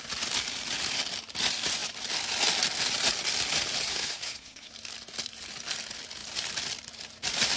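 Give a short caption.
Thin plastic garbage bag crinkling and rustling in uneven bursts as it is handled, opened out and fitted over the rim of a plastic bin.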